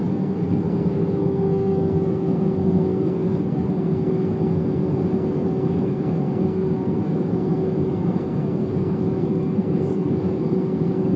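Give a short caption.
Airliner cabin noise in cruise flight: the steady rush of jet engines and airflow through the fuselage, with a constant hum.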